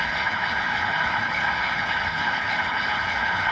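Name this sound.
model locomotive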